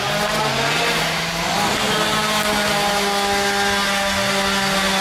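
Petrol chainsaws running at a distance: a steady hum held at one pitch, with a second saw's pitch rising and falling as its revs change.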